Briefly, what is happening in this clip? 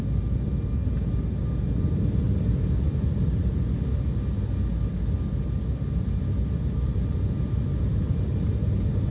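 Steady cabin roar inside an Embraer E170 jet descending on approach with flaps extended: airflow and the twin wing-mounted GE CF34 turbofans make a deep even rumble, with a faint steady high whine above it.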